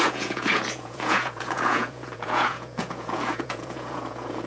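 Footsteps crunching through snow, about two steps a second, over a steady low hum, with a sharp click about three seconds in.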